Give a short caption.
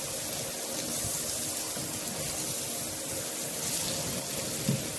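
Salmon steaks sizzling on a hot grill grate over open flame, a steady hiss.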